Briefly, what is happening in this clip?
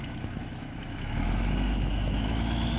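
Freightliner FLD 120 truck tractor's diesel engine idling.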